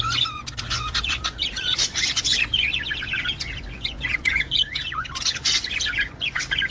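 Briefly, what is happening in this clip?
Budgerigars chattering and warbling nonstop in dense, rapid chirps.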